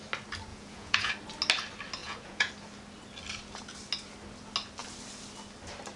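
Metal knife and fork clinking and scraping on glazed clay plates during a meal: irregular sharp taps, with a quick cluster about a second in.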